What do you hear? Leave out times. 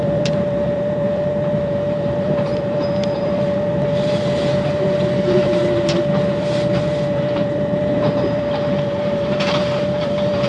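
Interior of a Great Western Railway Class 387 electric multiple unit standing at a station.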